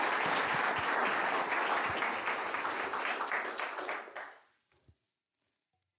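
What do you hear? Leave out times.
Audience applauding.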